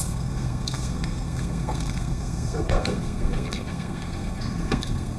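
Mouth sounds of people chewing noodles over a steady low hum, with one sharp knock about three seconds in as a stainless steel tumbler is set down on the table.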